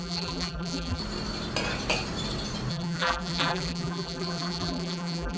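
Metal spatula clinking and scraping on a steel ice-cream-roll cold plate and against ceramic as the rolls are lifted and set in a dish, with a few light clinks about one and a half and three seconds in. A steady faint hum runs underneath.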